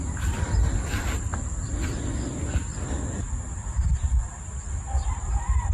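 Low, uneven gusts of wind rumbling on the microphone, with a steady high thin tone and a faint wavering animal call near the end.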